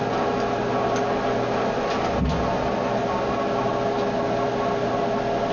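Steady mechanical hum with a hiss underneath, and a single low thump about two seconds in.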